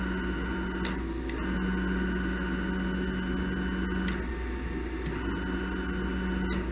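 CNC router stepper motors jogging under joystick control: a steady low whine that runs in three spells, the longest in the middle and the last one short, each start and stop marked by a click.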